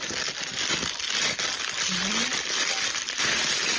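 Packaging crinkling and rustling as it is handled and unwrapped, an irregular run of crackles throughout.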